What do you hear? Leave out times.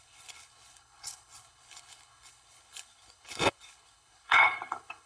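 Soft basting brush swishing repeatedly around the inside of a baking dish, greasing it with oil, in quick light strokes.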